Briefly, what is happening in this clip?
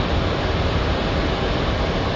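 Steady rushing cockpit noise of a Boeing 737-800 in flight, heaviest in the low end.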